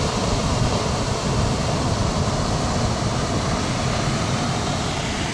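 Steady rushing of a high waterfall in heavy flow, plunging into the pool below, with a deep rumble.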